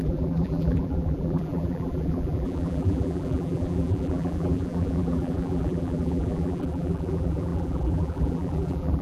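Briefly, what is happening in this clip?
Airliner cabin noise: a steady, loud rumble of the jet's engines and airflow heard from inside the passenger cabin, heaviest in the low range and unchanging throughout.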